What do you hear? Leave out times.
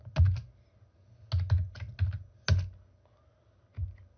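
Computer keyboard typing: irregular keystrokes in short clusters, each with a dull low thump, over a faint steady hum.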